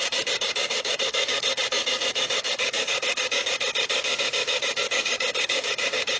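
Ghost-hunting spirit box sweeping through radio stations: a steady stream of radio static chopped into about ten pulses a second.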